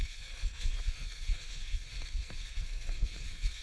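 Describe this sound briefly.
Mountain bike rolling along a leaf-covered dirt trail: a steady hiss of tyres through dry leaves over a low rumble of wind buffeting the action-camera microphone, with scattered sharp clicks and rattles from the bike over bumps.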